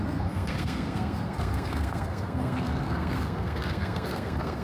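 Regular footsteps of a person walking on pavement, heard as light ticks under a steady low outdoor rumble of wind and distant city traffic.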